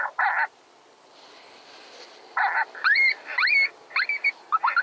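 Yipping and squealing animal calls: short, high cries that sweep sharply upward, in quick runs, with a pause of about two seconds near the start.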